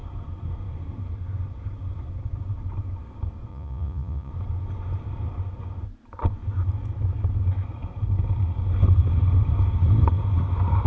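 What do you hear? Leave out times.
Low, steady rumble of a G-scale model train pushing a snowplow through deep snow, picked up by a camera riding on the train.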